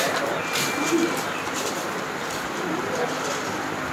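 A bird cooing in the background, with a brief thin, steady high tone about a second in.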